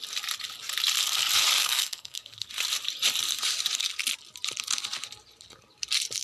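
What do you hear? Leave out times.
Rustling, scraping and crunching from clambering up over rocks and tree roots: clothing rubbing against the microphone and dry leaves crunching underfoot.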